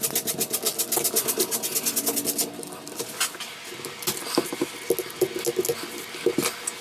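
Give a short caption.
Small hand tools clicking, tapping and scraping on an iPhone 8 Plus's cracked glass back and frame.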